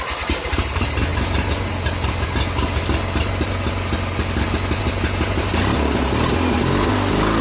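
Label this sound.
lawnmower engine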